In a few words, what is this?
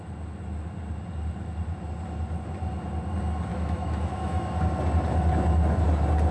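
freight train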